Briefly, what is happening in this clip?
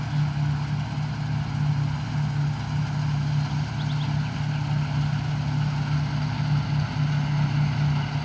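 Combine harvester working in standing grain.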